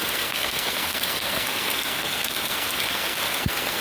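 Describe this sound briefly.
Steady rain falling on forest foliage: an even hiss with scattered louder drops.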